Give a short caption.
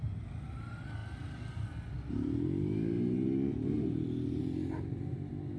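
Motorcycle engines revving and accelerating.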